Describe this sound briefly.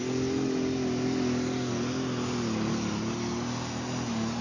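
Super Stock pulling tractor's turbocharged diesel engine at full power while pulling the sled, with a steady high turbo whine over the engine note. The engine pitch slowly sags as the tractor labours against a very heavy sled setting.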